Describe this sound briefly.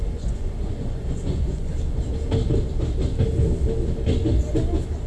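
Passenger train running, heard from inside the carriage.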